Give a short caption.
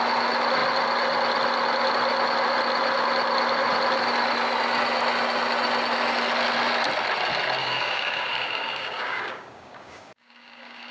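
Drill press running with a steady hum and a high ringing as a small bit drills a metal block held in a drill-press vise.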